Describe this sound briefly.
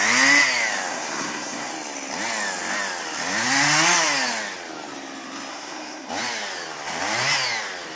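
Husqvarna 55 two-stroke chainsaw cutting branches and a log, its engine revving up and falling back again and again.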